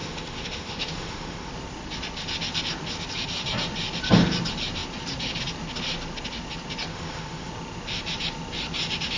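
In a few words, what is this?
marker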